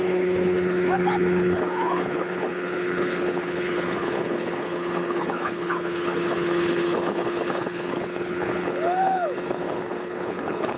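Speedboat engine running steadily while the boat is under way, a constant hum over the rush of water and wind.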